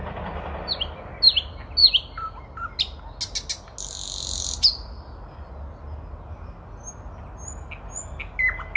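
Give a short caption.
Thrush nightingale singing, phrase after phrase with short pauses between: runs of repeated whistled notes, bursts of rapid loud clicks, and short harsh rattles.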